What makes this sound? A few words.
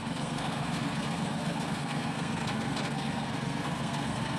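diesel train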